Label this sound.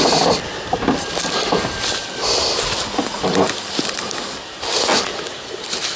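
footsteps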